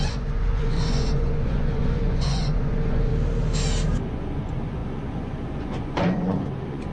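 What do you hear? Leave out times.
Tractor engine running steadily, heard from inside the cab while the buck rake carries a water trough.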